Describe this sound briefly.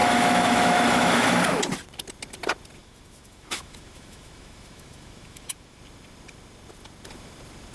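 Drill press motor running steadily with a held whine while drilling small holes in an aluminum part.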